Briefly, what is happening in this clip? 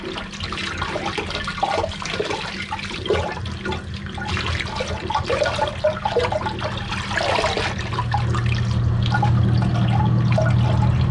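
Tap water running into a plastic bowl in a sink while hands swish and rinse watercress, with steady splashing and sloshing.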